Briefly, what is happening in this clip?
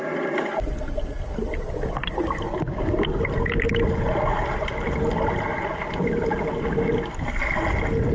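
Water sloshing and gurgling around an action camera's waterproof housing while snorkeling, with faint underwater hiss and clicks.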